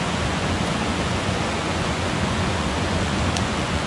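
Steady rushing of flowing water, as of a stream running through the gorge, with one faint crackle from the wood campfire about three and a half seconds in.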